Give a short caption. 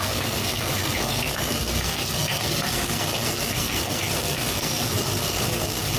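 Papri, flour-and-semolina dough crisps, deep-frying in medium-hot oil in a kadai: a faint steady sizzle with many small scattered crackles and pops.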